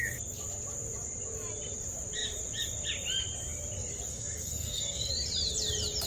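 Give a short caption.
A steady, high-pitched insect trill, with many short bird chirps scattered through it.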